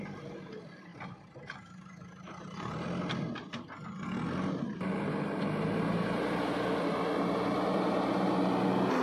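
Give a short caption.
JCB 3DX backhoe loader's diesel engine working under load as the front loader bucket pushes soil.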